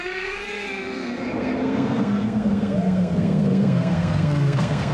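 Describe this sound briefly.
Several rallycross cars racing past, their engines revving hard and dropping in pitch at each gear change or lift, several engine notes overlapping.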